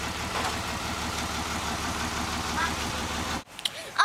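A motor engine running steadily with an even low beat, cutting off suddenly near the end.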